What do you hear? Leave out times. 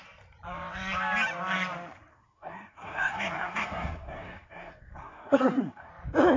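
Domestic geese honking in a run of loud, repeated calls.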